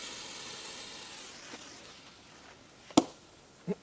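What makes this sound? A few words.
firecracker fuse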